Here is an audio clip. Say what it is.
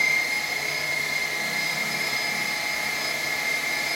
Sound effects > Objects / House appliances
TOOLPowr-Distant Sander Sanding Nicholas Judy TDC
A sander sanding in distance.
ambience, distance, sand, sander